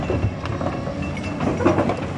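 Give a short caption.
Doosan DX225 excavator at work: its diesel engine runs steadily under load while the bucket digs and scrapes through rocky soil, with stones knocking and clattering several times.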